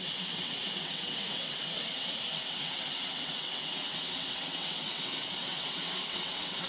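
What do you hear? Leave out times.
Large log band saw running steadily with a constant hiss.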